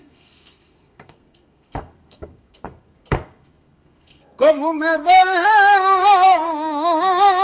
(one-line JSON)
{"title": "Henson Park Hotel", "date": "2010-09-21 18:58:00", "description": "A capella Flamenco", "latitude": "-33.91", "longitude": "151.16", "altitude": "20", "timezone": "Australia/Sydney"}